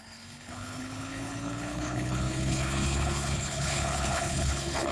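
Electric RC helicopter with an Xnova brushless motor spooling up for takeoff. Under a second in, the motor whine and rotor hum step up, then climb steadily in pitch and loudness as the head comes up to speed and the helicopter lifts off.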